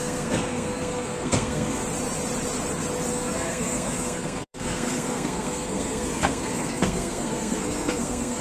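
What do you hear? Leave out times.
Belt conveyor loading cement bags, running with a steady mechanical hum and a constant tone, with occasional short knocks as bags come down and are handled.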